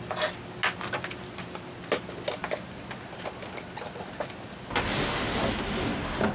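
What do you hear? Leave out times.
Scattered clicks and knocks of pine table legs and one-handed bar clamps being handled and set against a round wooden tabletop on a workbench.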